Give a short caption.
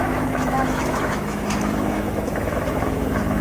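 Bell 412 helicopter running at a distance.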